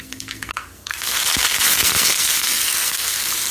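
A few clicks in the pan, then about a second in, loud sizzling starts suddenly as chopped onion goes into hot oil with frying dry red chillies in an iron kadai. The sizzling carries on with scattered crackling pops.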